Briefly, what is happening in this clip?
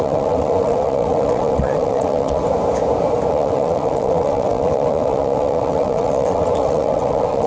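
Steady low room hum with no speech.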